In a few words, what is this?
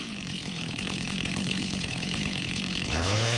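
chainsaw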